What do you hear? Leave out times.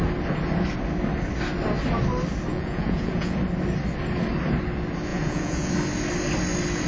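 Interior of a SkyTrain suspended monorail car in motion: a steady running rumble with a constant electric hum.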